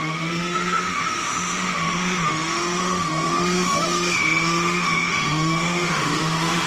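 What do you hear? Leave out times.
A competition car's engine is revved hard around a slalom course.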